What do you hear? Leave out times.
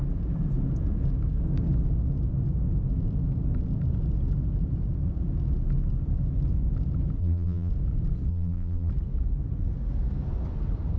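A car driving, its engine and road noise making a steady low rumble.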